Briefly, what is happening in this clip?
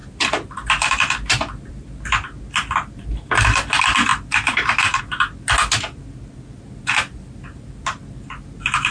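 Typing on a compact mechanical keyboard.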